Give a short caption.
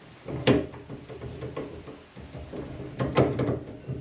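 Metal steering parts knocking and clinking as a bronze tiller arm is slid onto and fitted around a boat's rudder post shaft: a run of irregular knocks and clanks.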